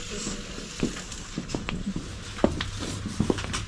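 Scattered light clicks and taps of small goods being picked up and handled, about eight in all, over a steady low hum of the shop.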